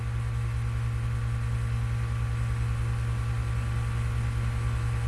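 Steady low electrical hum with a faint hiss, unchanging throughout, with no other events.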